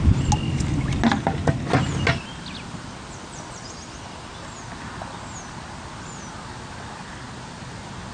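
Handling noise, a rumble with a run of five sharp clicks between about one and two seconds in, as the fishing rod and gear are picked up and the line goes out. After that, quiet outdoor background with a few faint bird chirps.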